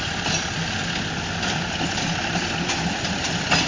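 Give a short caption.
Passenger train rolling slowly past: a steady low hum of the running train with scattered clicks of wheels over the rail joints.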